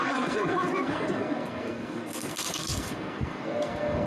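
Several people laughing together, loudest at the start and dying away after a second or so. About two seconds in comes a brief crisp crackling.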